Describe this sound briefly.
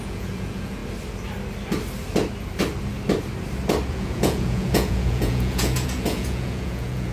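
Welding a patch onto a steel fuel tank.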